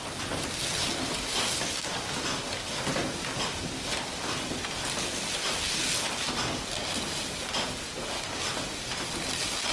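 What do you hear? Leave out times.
Woollen mill machinery running.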